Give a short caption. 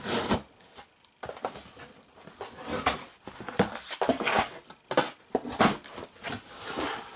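Cardboard shipping box being opened and unpacked by hand: flaps and inner boxes rubbing and scraping against each other.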